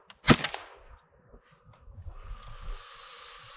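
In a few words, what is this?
shotgun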